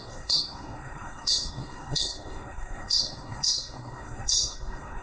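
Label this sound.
ground squirrel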